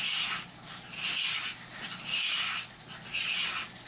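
A stick stirring freshly mixed epoxy resin and hardener in a mixing cup, scraping the sides as it goes round. Soft, even scraping strokes about once a second, four in all: a slow stir meant to mix without whipping in air bubbles.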